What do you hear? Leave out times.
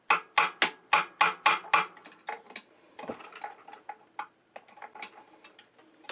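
Light metal-on-metal taps of a hammer on a pin punch, driving a stuck part out of an old Singer sewing machine head. The taps come in scattered groups.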